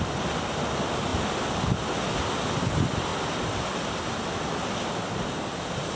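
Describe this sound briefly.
Ocean surf washing and foaming around granite rocks: a steady rush of water.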